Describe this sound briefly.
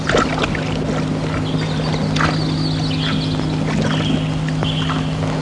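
Water splashing and sloshing as a man wades through a pond, over a steady low hum.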